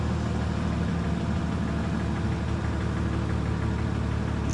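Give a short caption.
Minneapolis Moline G900 tractor's six-cylinder LP-gas engine running warm, with new exhaust manifold gaskets, being throttled down toward a low idle.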